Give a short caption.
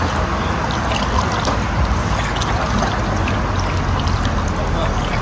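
Kayak paddling on a river: the paddle dipping and splashing with water trickling off the blades, many small sharp splashes throughout.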